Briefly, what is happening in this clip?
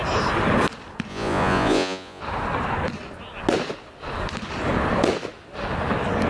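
A 20-shot 500-gram consumer fireworks cake (Red Apple Fireworks 'Pagoda') firing shot after shot.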